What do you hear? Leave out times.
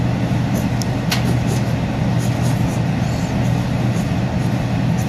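Mechanical pencil scratching on paper in short, faint strokes while a structure is drawn, over a steady low hum.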